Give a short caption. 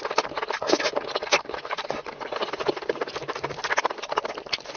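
Close-miked eating sounds: chewing and wet lip smacking in a dense, steady run of small clicks.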